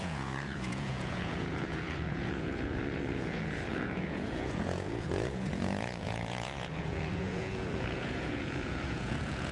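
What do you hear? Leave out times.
Vintage motocross motorcycle engines racing on the track, revving up and down as the riders accelerate and back off.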